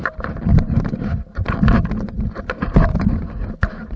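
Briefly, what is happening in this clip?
A hand digger scraping and crunching through soil and grass roots in a freshly cut plug hole.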